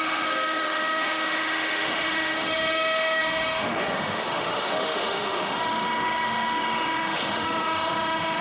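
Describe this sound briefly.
Large CNC press brake running: a steady machine whine made of several held tones.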